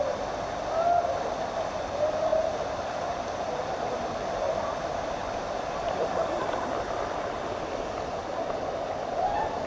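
Steady rush of a waterfall plunging into a rock pool, with the stream running over rocks below it. A few short calls rise and fall over the water in the first three seconds and again near the end.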